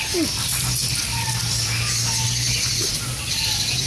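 Small animal calls: a short falling squeak about half a second in, then several brief chirps spread through the rest, over a low steady hum.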